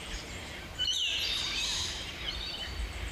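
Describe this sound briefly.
Newborn lion cubs mewing.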